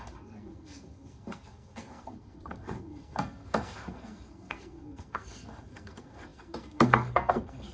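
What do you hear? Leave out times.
Wooden twisting dowels knocking and clacking in the chain lacing of a taiko as they are turned to tighten the rawhide head, with short low creaks under the strain.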